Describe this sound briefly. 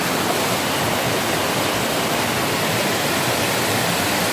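A river pouring down a small rocky cascade into a pool: a steady, even rush of water.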